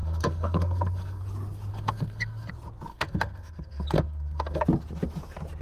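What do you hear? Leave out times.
Plastic tail-light bulb holder being handled and pressed into the rear lamp housing: scattered short clicks, taps and rattles of hard plastic, with a low steady rumble underneath.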